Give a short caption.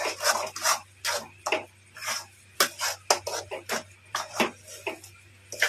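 Metal spatula scraping and knocking against a metal kadhai as a crumbly khoya and roasted semolina mixture is stirred. The strokes come quick and irregular.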